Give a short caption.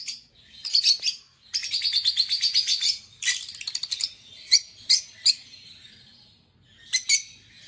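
Peach-faced lovebirds chattering: rapid, high-pitched chirps and squeaks in short bursts, one after another.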